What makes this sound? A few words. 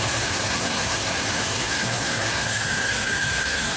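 bathtub faucet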